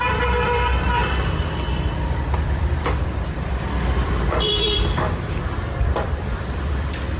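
Vehicle horns honking in short steady blasts: one right at the start, another about half a second in, and a third around four and a half seconds in. A constant low traffic rumble runs underneath, with a few light clicks.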